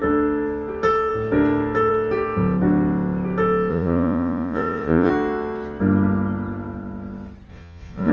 Gießen, Deutschland - andachtslied Lichtkirche
The congregation sings. A potpourri of accidental guests and interested church visitors. Piano is played by a Korean looking church dekan. Recorded with ZoomH4N
Giessen, Germany, 13 June 2014